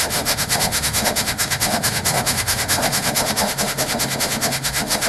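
Toothbrush bristles scrubbing quickly back and forth across the fine mesh screen of a Fan-Tastic RV roof vent fan, an even scratching rhythm of about eight strokes a second.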